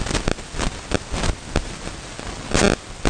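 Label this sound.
frying masala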